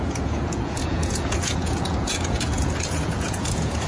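Scissors snipping a small piece of sealing tape for the shed's gable end: a run of quick, irregular light snips and clicks over a low, steady background rumble.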